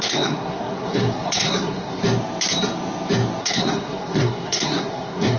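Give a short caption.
Laser hair removal handpiece pulsing along the chin.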